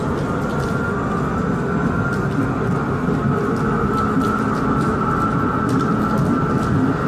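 Electric S-Bahn multiple unit pulling out of the station, its motors giving a steady whine that grows a little as it gathers speed, with rain falling.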